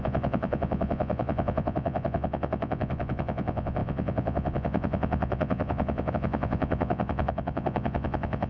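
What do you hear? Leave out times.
Two-bladed helicopter coming in to land: a steady low turbine hum under a continuous rotor roar.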